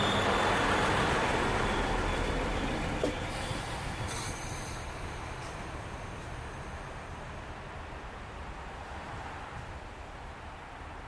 Soundscapes > Urban
Recording of an old passenger train with mechanical clatter, rhythmic wheel sounds and atmospheric rail ambience. Recorded on Zoom H4n Pro (stock mic) Main sound recorded at: #0:10 train going towards station (end of railway) #1:00 same train going back
old, sounds, ambience, vintage, railway, field, industrial, soundscape, passenger, passing, railroad, recording, train, journey, tracks, transportation, wheels, environment, travel, mechanical, locomotive, transport